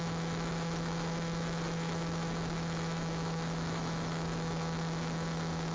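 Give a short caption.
Electric motor and propeller of a Wing Dragon 4 RC plane in flight, giving a loud, steady drone at an unchanging pitch over a constant airflow hiss.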